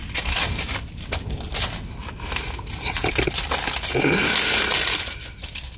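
Thin Bible pages being leafed through and turned: irregular papery rustling and crinkling.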